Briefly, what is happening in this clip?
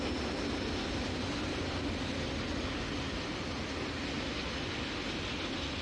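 Container wagons of a freight train rolling past on the rails, the wheels clacking over the rail joints, the sound slowly fading as the train runs away.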